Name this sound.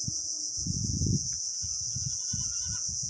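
insects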